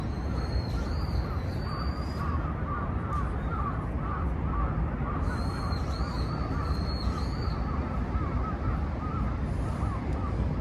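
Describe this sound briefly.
Birds calling and chattering over a steady low outdoor rumble, with higher calls coming in three spells.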